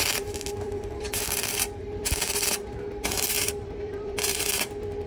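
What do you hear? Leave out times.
Stick (arc) welding on galvanized steel: the electrode's arc crackling in about a dozen short bursts with brief breaks between, as the arc is struck and broken again in a stitch weld, over a faint steady hum.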